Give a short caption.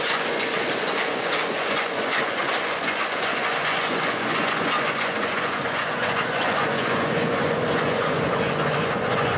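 John Deere 9620R tractor's Cummins QSX15 six-cylinder diesel working in the field, pulling a 60-foot anhydrous ammonia toolbar and tank wagon, with frequent rattles and clatter.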